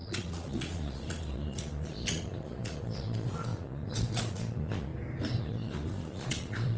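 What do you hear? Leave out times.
Close-up mouth sounds of a person chewing food.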